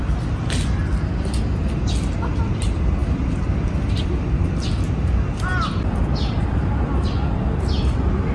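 Birds chirping, with short falling calls coming several times a second, over a steady low rumble.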